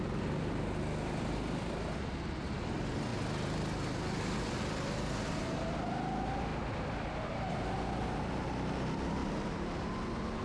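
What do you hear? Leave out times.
Go-kart engine running, its pitch rising and falling again and again as the throttle is opened and closed, over a steady loud rushing noise.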